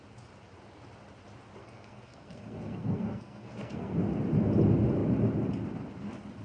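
Steady rain falling, with a low rumble of thunder that starts about two and a half seconds in, swells to its loudest near the middle and slowly dies away.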